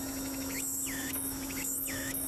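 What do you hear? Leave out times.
Meimuna opalifera (tsukutsukuboshi) cicada singing.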